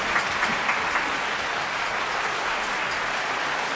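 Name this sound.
audience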